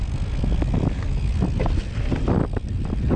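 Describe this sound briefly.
Mountain bike ridden fast down a rough forest dirt trail, heard from a camera on the rider: wind rumble on the microphone with tyre noise and irregular knocks and rattles of the bike over the bumps.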